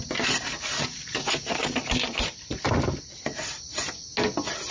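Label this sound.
knocking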